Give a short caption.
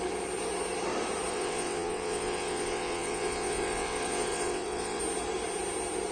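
Electric milling spindle on a KUKA KR210 robot arm running steadily as it cuts into a white block: an even, unbroken machine whir with a thin high whine over it.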